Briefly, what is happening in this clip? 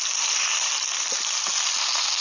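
Food frying in a steel pan over a Swedish fire torch.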